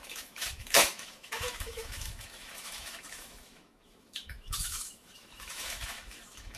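Lay's potato-chip packets crinkling and rustling as they are torn open and chips are pulled out, with a sharp snap about half a second in, and chips crunching as they are eaten.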